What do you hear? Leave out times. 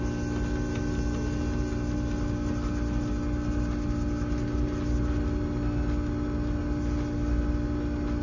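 HVAC unit running: a steady hum made of several steady tones.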